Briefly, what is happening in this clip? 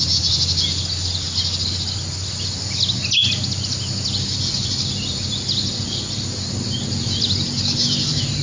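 Spotted doves cooing.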